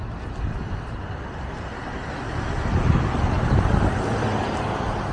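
City street traffic: cars passing on the road alongside, a steady rumble that swells louder about two and a half seconds in as a vehicle goes by.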